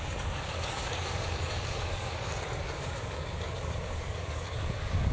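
Combine harvester's engine running steadily, a low rumble.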